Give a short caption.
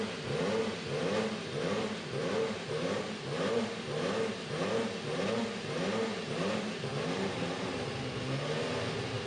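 Ferrari 126C4 Formula 1 car's 1.5-litre turbocharged V6 running while stationary, revved in quick repeated throttle blips, its pitch rising and falling over and over.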